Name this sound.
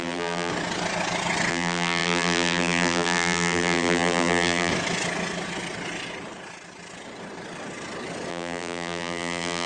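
toy train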